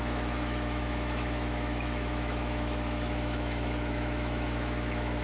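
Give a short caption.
Steady electric hum of aquarium equipment with bubbling water under it, even and unchanging.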